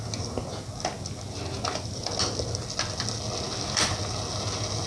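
Spatula knocking and scraping against the pot while breaking blocks of instant noodles in boiling water: a scatter of small clicks, with one sharp knock about four seconds in, over a faint steady hiss.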